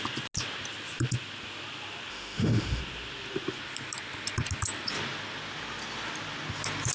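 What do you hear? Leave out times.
Typing on a computer keyboard: irregular single keystrokes and short clusters of sharp clicks.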